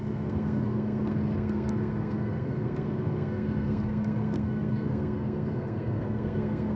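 Steady cabin noise of a Boeing 737 airliner standing on the ground with its jet engines idling: a constant hum with a low steady tone.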